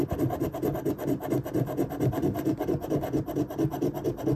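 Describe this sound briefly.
Scratch-off lottery ticket being scratched rapidly.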